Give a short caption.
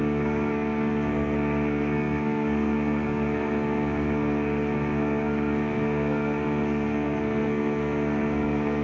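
Yamaha 200 hp outboard motor running steadily at high speed, driving a loaded speedboat, its engine note holding one even pitch over the rush of water and wake.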